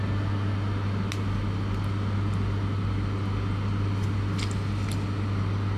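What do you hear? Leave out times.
Sharp plastic clicks from an action figure being handled and posed.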